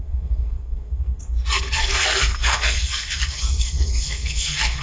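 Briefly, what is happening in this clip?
Close-up chewing of a bite of burger with onion rings and beetroot: scattered wet crunches and mouth clicks.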